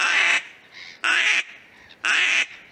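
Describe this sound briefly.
Duck call with a Mylar reed, 3D-printed, being blown in a sequence of quacks. It gives three spaced quacks.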